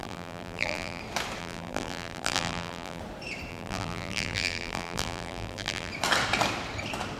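Badminton play: short chirping squeaks of court shoes on the court mat and sharp racket hits on the shuttlecock, in irregular clusters, loudest about six seconds in.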